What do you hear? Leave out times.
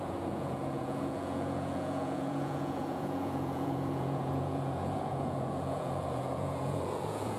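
JR East GV-E400 diesel-electric railcar idling with a steady hum.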